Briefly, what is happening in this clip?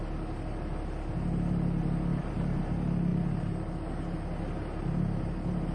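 Truck engine running at low speed, heard from inside the cab: a steady low drone that swells and eases.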